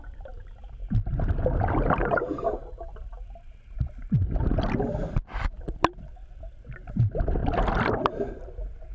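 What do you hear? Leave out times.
Scuba regulator underwater during an ice dive.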